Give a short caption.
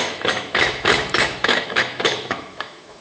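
Aluminium pressure cooker lid being fitted and twisted shut.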